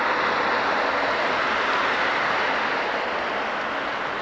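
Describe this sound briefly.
Two cars passing close by on a paved road.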